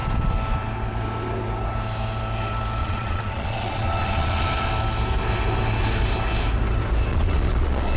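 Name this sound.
engine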